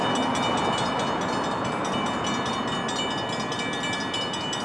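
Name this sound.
ambience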